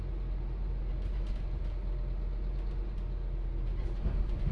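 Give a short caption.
Scania Omnicity CN230UB bus heard from inside while it drives along: a steady low diesel engine drone with road noise.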